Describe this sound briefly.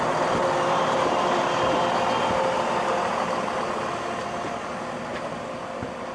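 London Midland Class 170 Turbostar diesel multiple unit pulling out under power, its diesel engines running with a steady whine, slowly fading as it moves away.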